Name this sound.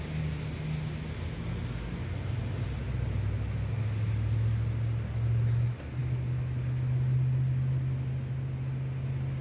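engine drone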